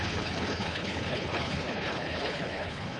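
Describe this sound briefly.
A diesel-hauled freight train passing.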